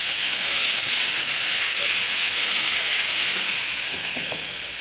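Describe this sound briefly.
Coconut-and-rava rotte dough sizzling on a hot tawa as it is laid down and pressed flat by hand.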